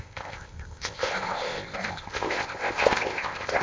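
Water splashing and sloshing as fish thrash in a drag net hauled into the shallows of a pond. Quick, irregular splashes thicken from about a second in.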